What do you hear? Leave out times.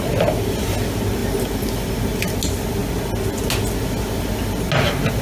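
Metal tongs clicking against a tin can as it is lifted out of the pot, and the can knocking down onto a glass-top stove. There are a few sharp clicks and knocks over a quiet background.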